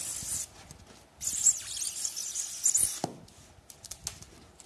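Hand-held PI cutter blade slicing through a foil-faced pre-insulated duct panel, a hissy scrape in two strokes. The second stroke ends about three seconds in with a short squeak falling in pitch, followed by a few light clicks.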